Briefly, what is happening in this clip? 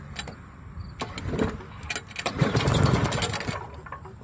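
Freshly primed Tecumseh 3.5 HP engine on a Yard Machine push mower being pull-started with its recoil cord.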